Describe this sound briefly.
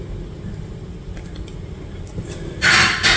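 Small handling noises of a fine screwdriver working the crimped terminals of a white plastic wire connector.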